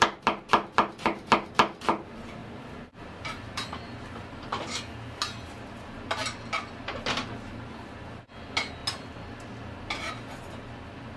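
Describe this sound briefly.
Kitchen knife shredding cabbage on a wooden cutting board.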